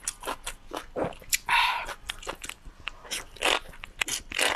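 Close-miked eating of enoki mushrooms in spicy broth: a mouthful being bitten, slurped and chewed, with many quick crisp crunches and wet clicks.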